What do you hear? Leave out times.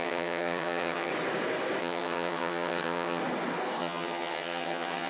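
Breddo Likwifier 60 HP high-shear blender running: a steady mechanical drone with a whine from the motor and the spinning blade assembly at the bottom of the stainless tank.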